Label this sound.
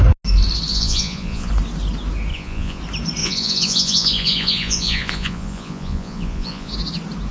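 songbird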